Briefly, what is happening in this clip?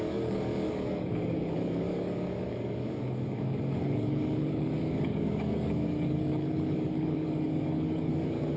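Dirt-track race car's engine heard from inside the cockpit at racing speed. Its pitch climbs, drops off and climbs again several times as the car goes down the straights and through the turns.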